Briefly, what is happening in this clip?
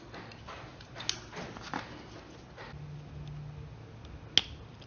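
Scattered small metallic clicks and taps as a small screwdriver and fingers work a spring and detent ball into the synchronizer slider of a ZF S5-42 transmission gear shaft.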